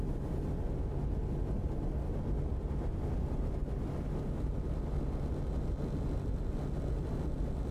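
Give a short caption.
Outboard motor of an aluminium fishing boat running steadily at speed as the boat planes across the water, a constant engine drone with water and wind rush.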